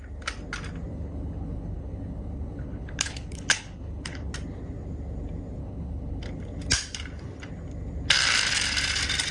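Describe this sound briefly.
Diecast model cars handled in the hand: scattered small clicks and ticks, singly and in quick clusters, as metal and plastic parts are moved.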